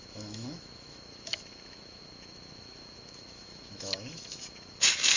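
Loose pearl beads rattling in a plastic tray as a hand picks through them: one short burst near the end, the loudest sound here, with a soft click earlier.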